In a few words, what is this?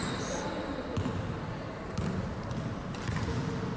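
basketball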